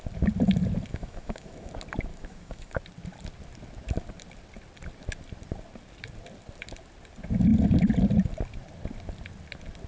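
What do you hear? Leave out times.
Muffled underwater sound through a GoPro's waterproof housing.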